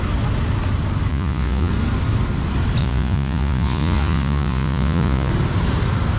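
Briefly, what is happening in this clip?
Motor scooters and other vehicles running in a busy market street: a steady engine and traffic rumble.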